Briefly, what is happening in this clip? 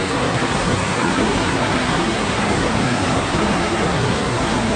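Ocean surf washing on a beach: a steady, even rush of breaking water with no distinct single waves standing out.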